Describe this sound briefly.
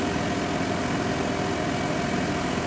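Steady droning hum of a ship's machinery, heard on deck while the main engine is stopped. Several steady tones run through an even rumble, unchanging throughout.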